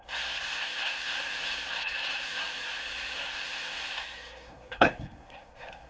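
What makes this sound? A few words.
cordless screwdriver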